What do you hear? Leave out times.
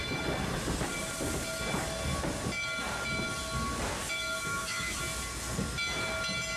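Susquehanna 2-8-2 steam locomotive #142 and its passenger coaches rolling past at close range, wheels clicking over the rail joints, with the locomotive's steam hissing in bursts.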